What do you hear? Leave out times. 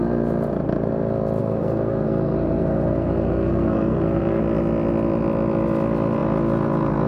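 Small motorcycle engine running steadily under way, heard from on board the bike.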